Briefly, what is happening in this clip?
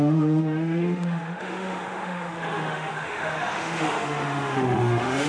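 Škoda Octavia RS engine pulling hard out of a hairpin.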